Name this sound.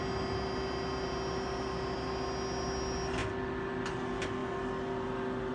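CNC machine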